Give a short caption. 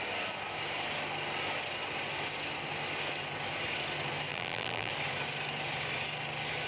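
Rod chamfering machine running steadily: its electric motor hums under a dense mechanical hiss as the chain conveyor carries steel rods through, with a regular light clicking throughout.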